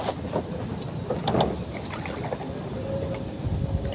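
Wind buffeting the microphone over open water, a steady low rumble with scattered small knocks. A faint steady hum comes in about three seconds in.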